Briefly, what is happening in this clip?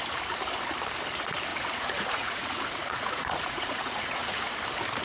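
Lumps of iron ore knocking against each other as they are set down one by one on a pile: irregular sharp knocks, sometimes two or three close together, over a steady background hiss.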